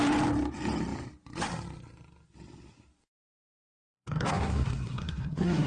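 The MGM logo's lion roar, in two roars. The first is long, surges again partway through and fades out. After a pause of about a second comes the second, which cuts off abruptly.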